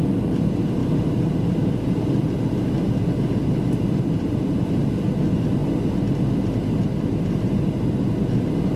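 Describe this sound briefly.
Steady engine and airflow noise heard inside the cabin of a Boeing 737 in flight, with a faint steady tone running above it.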